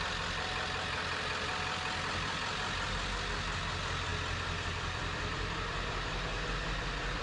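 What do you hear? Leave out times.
Door clicks and thunks.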